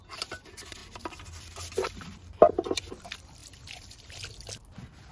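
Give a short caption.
Wet scrubbing and rubbing on an aluminium scooter CVT cover, with scattered clicks and knocks.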